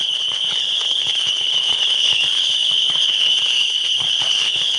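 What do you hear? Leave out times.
Weco Art. 1690 'Sound Attack' firework burning: one continuous shrill whistle whose pitch wavers slightly, with dense crackling throughout.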